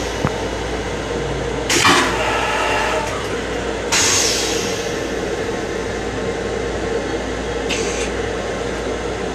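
Steady hum of a Metro-North M7 electric railcar heard from inside its small restroom. A single sharp metallic clank comes about one and a half seconds in, and short hisses about three and a half and seven and a half seconds in.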